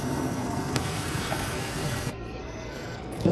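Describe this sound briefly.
Plastic instant-noodle packet of pancit canton crinkling and tearing as it is handled and opened, a dense crackle of many small snaps.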